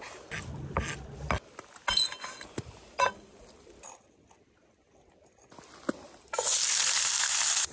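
Chef's knife chopping a green pepper on a wooden board: a run of sharp knocks. After a short pause, chopped green peppers sizzle loudly in hot fat in a small aluminium pan for about a second, then settle to a quieter sizzle.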